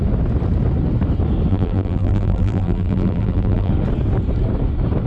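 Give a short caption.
Loud, steady wind buffeting the microphone of a camera mounted on a road bike moving at racing speed.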